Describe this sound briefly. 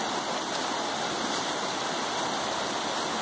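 Shallow rocky river rushing steadily over stones and small rapids.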